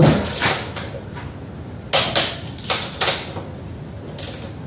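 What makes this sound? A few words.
wrench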